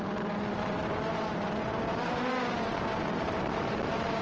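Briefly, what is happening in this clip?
Electric motors and propellers of an FPV drone humming in flight, the pitch wavering up and down with the throttle.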